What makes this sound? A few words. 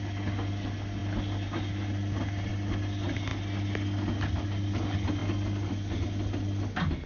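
hum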